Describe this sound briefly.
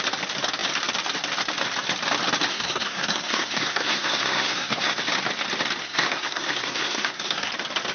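Hail and heavy rain pelting down, a steady, dense clatter of countless fine ticks that does not let up.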